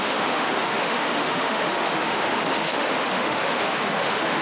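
Shallow stream running over stones: a steady rush of flowing water, with a brief crackle about three seconds in.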